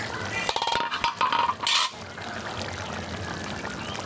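Metal spoon stirring through thick curry and clinking against a metal karai: a quick run of clinks and scrapes with a ringing metallic tone in the first two seconds, then only a steady background hiss.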